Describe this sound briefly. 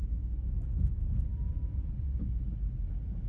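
Inside a car's cabin while it drives along an unpaved dirt road: a steady low rumble of tyres and engine, with a few brief knocks.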